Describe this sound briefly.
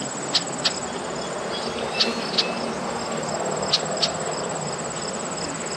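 Insects chirping in a summer field.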